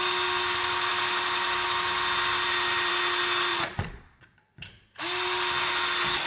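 Black+Decker cordless drill running at a steady speed as its bit bores a pilot hole. It stops about four seconds in and winds down, followed by a few light clicks. It then starts up again a second or so later.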